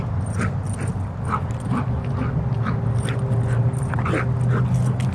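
A dog whimpering and yipping in short, separate cries several times, the sharpest about one and a half seconds in.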